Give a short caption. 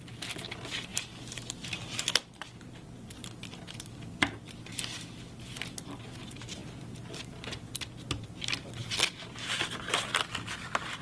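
Hands working with cardstock, wires and brass paper fasteners.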